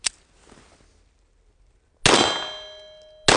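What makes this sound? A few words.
pistol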